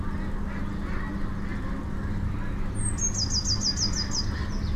Fen Lane, Eye, Suffolk, UK - the caged and the free
Fen Lane is a narrow corridor offered to wildlife running tight between the sterile silence of regimented, commercial orchards, and the putrid smell of an industrial poultry unit. Poultry can be heard incessantly over their heated, ventilated housing. In stark contrast, wild birds sing freely among the abandoned hazel coppice and large ivy-clad willow and oaks of the lane.
East of England, England, United Kingdom, 29 April